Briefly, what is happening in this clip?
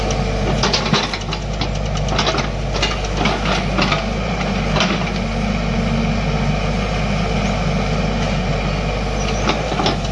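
XCMG XE55DA mini excavator's diesel engine running steadily while working, with scattered sharp knocks and clatter as the bucket digs out and drags a tree stump with its roots.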